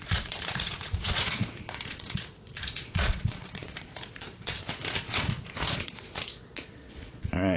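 Foil trading-card pack wrapper crinkling and tearing as it is peeled open by hand, in irregular crackles with one sharper, louder crackle a little over halfway through.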